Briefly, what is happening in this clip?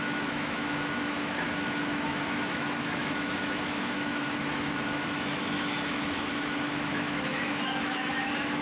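Steady hum of an HDPE pipe extrusion line running: a constant low drone with a fainter higher whine over it.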